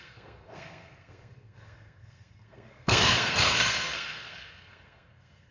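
Loaded barbell with bumper plates dropped onto a rubber gym mat about two and a half seconds in: a loud crash, a second bounce half a second later, then the noise dies away over about a second and a half. A smaller thud comes about half a second in.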